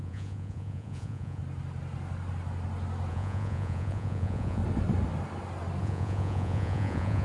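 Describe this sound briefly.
Dodge Challenger Hellcat Redeye's supercharged 6.2 L V8 idling steadily with a deep exhaust rumble. The car is running without catalytic converters.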